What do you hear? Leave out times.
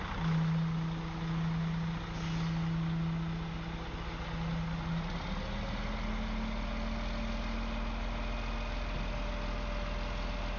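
2007 Sterling LT9513 quad-axle dump truck's diesel engine running.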